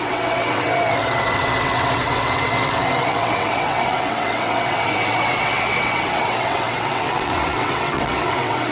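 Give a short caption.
HART Pet Glide vacuum cleaner running steadily over carpet: a constant motor rush with a whine that wavers slightly in pitch.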